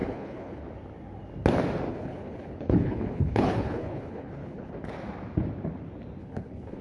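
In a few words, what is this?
fireworks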